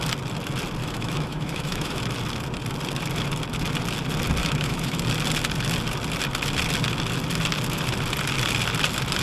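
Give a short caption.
Rain and hail hitting the roof and windshield of a moving car, heard from inside the cabin as many sharp ticks of individual impacts over steady road noise.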